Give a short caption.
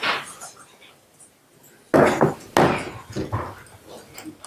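Indistinct chatter of people in a room picked up by a courtroom microphone.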